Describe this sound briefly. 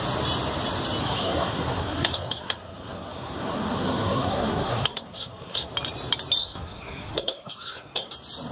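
Thin masala gravy sizzling and bubbling hard on a hot flat griddle.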